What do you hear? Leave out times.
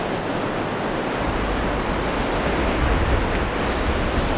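Steady rushing wind noise on the microphone.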